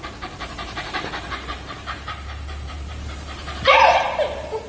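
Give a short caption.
Parson Russell terrier panting rapidly and evenly with its mouth open, winded from tug-of-war play.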